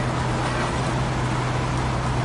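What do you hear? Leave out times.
Wheel loader's diesel engine running with a steady low hum as the machine drives.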